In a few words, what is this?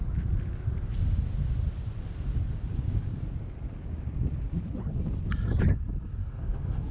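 wind noise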